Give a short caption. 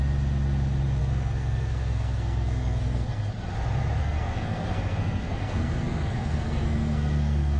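Semi truck's diesel engine running on the road, a steady low drone whose pitch drops and climbs again several times.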